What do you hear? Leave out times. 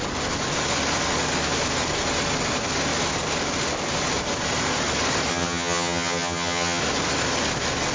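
Massey Ferguson 86-series tractor engine running steadily under load while pulling a plough through the soil, a constant drone with a steady whine held throughout.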